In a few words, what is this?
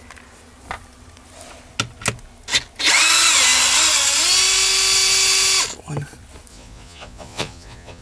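power tool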